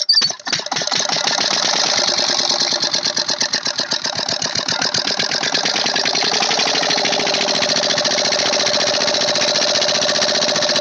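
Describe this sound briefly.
Engine of a sugarcane crusher being started.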